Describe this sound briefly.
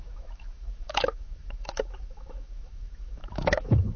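Muffled underwater sloshing and gurgling, heard through a camera held below the lake surface. Irregular sharp knocks come through as the camera and its housing move in the water.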